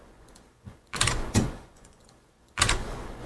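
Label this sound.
computer keyboard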